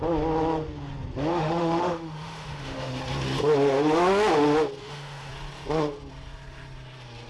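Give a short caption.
Off-road race buggy engine revving hard, its pitch wavering as the throttle works.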